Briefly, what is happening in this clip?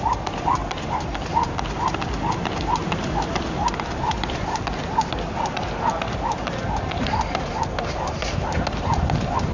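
Jump rope skipping on a concrete court.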